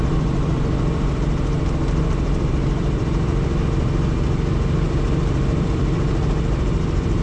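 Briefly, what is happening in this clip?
Helicopter in flight: steady engine and rotor noise, a constant loud drone that does not change.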